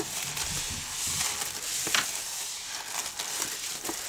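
Honeycomb kraft-paper packing wrap crinkling and rustling as it is pulled apart and unfolded by hand, with a few sharp crackles.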